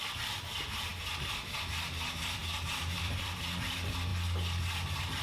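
A whetstone rubbed back and forth on a flattening stone, stone grinding on stone in quick, even scraping strokes. The stone's face is being lapped flat to take out the dip worn into it by sharpening.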